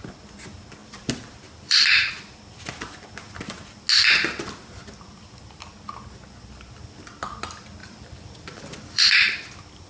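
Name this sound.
clicker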